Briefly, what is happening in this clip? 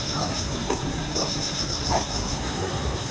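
Crickets chirping.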